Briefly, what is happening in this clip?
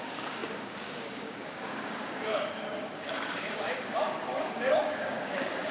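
Indistinct voices echoing in an indoor ice rink.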